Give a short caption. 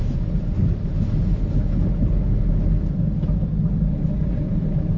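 Steady low rumble of a vehicle's engine and tyres on a potholed road, heard from on board.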